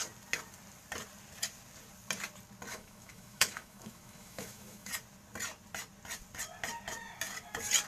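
A metal ladle stirring a moist mashed eggplant and egg mixture in a metal wok: irregular scrapes and sharp knocks of metal on the pan, the loudest clank about three and a half seconds in, over a faint sizzle.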